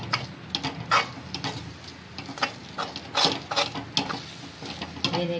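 Spoon scraping and knocking against a kadhai in irregular strokes, several a second, as a semolina and gram-flour batter is stirred while it thickens into a dough.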